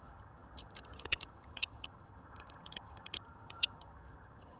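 Small metallic clicks and ticks as percussion caps are pressed from a star-shaped capper onto the nipples of a reproduction Colt 1861 Navy cap-and-ball revolver and the cylinder is turned by hand between them. The clicks come irregularly, a few sharper ones standing out.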